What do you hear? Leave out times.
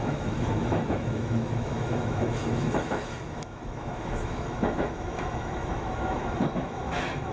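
Electric train running along the rails, heard from inside at the front: the wheels rumble over the track and squeal on curves.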